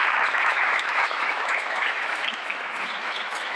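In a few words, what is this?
applause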